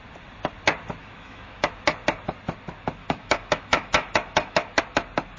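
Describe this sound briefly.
Meat cleaver chopping raw meat into mince on a thick wooden chopping board.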